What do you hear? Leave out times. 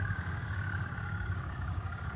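Engine of a tracked rice-sack carrier running steadily as the loaded carrier crawls forward.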